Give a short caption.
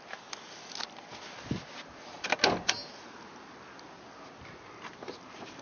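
Clicks and knocks of a 2007 Mazda 6's driver's door being opened and handled.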